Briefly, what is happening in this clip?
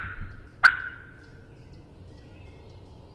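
Wild turkey calling.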